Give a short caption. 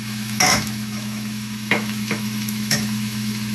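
Metal spatula stirring quinoa and shrimp in a stainless steel pan, making irregular scrapes and clinks against the metal. Under it are a faint sizzle and a steady low hum.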